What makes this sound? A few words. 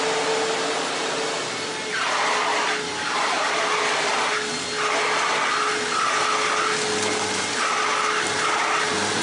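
vacuum cleaner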